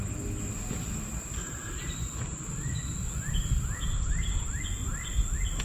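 Outdoor creek-side ambience: wind rumbling on the microphone under a steady high insect drone. From about one and a half seconds in, a short rising chirp call repeats about twice a second.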